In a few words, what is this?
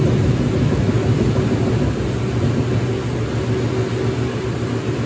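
washing machine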